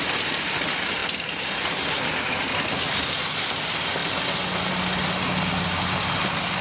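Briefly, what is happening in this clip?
Steel spring-tooth harrow dragged through loose crusher-run gravel behind a draft-horse forecart.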